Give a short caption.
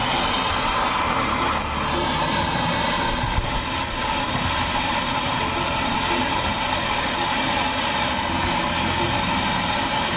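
Handheld gas torch running with a steady, loud hissing flame as it is held on charcoal briquettes in an offset smoker's firebox to light them.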